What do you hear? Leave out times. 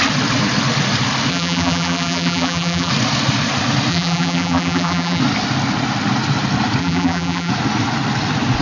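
Steady rushing water.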